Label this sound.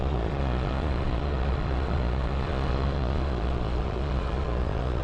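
vehicle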